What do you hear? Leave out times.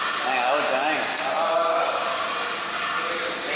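Indistinct voices talking throughout.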